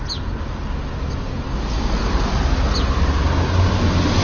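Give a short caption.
A truck's engine and tyres grow steadily louder as a refrigerated box truck approaches.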